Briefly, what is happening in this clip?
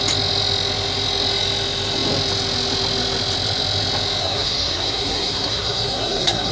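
Tractor engine running steadily with a constant high whine.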